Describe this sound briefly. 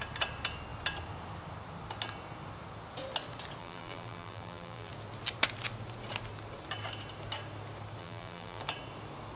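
Hex key clicking and knocking in the crank bolt of an aluminium crank arm as the arm is tightened onto the bottom bracket spindle: scattered, irregular sharp metallic clicks over a low steady hum.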